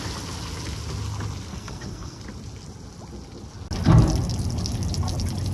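Water draining off a freshly hauled-out boat's outboard lower unit, trickling and dripping onto wet pavement. A sudden thump about three and a half seconds in is the loudest sound.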